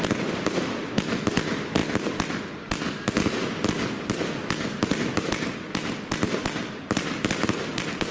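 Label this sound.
firework cake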